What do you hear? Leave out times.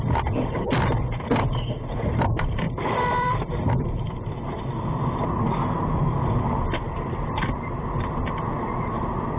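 Car driving noise picked up by a taxi's dashcam.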